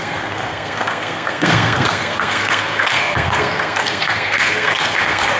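Table tennis rally: a plastic ball clicking off rubber-faced bats and the table in quick succession, several hits a second, starting about one and a half seconds in after a steady hall hum.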